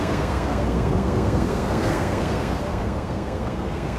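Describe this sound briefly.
Steady rush of wind and choppy sea water at sea, with wind buffeting the microphone.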